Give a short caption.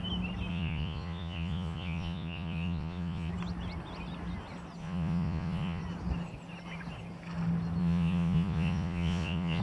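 Small birds chirping and singing over a steady low hum.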